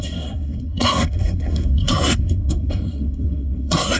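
Steady low rumble of a car cabin, broken by three short, sharp breaths from a man whose throat is burning from the mouthwash he has just swallowed.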